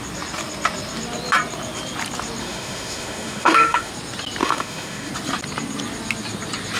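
A few light clinks and knocks of stainless steel as bitter gourd slices are handled in a steel bowl of water and laid on a steel plate. The loudest is a ringing knock nearly three and a half seconds in. Behind them an insect chirps faintly and steadily.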